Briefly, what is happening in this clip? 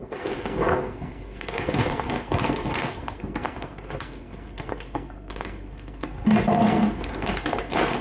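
Plastic bag of crushed malt crinkling as it is handled and opened.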